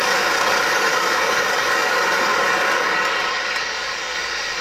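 Optimus Svea 123R gasoline stove burning with a QuietStove silencer cap fitted: a steady, loud burner roar, still noisy despite the silencer. It gets a little quieter about three and a half seconds in as the flame drops.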